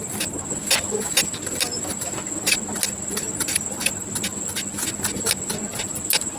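Knife blade cutting through a peeled raw banana and tapping down on a marble slab: sharp, irregular clicks, about one or two a second. A steady high-pitched whine runs underneath.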